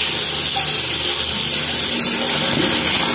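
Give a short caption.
Water running steadily from a bathroom tap, with a few light knocks.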